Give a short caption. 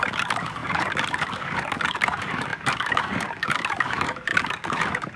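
Footfalls of a marching militia formation.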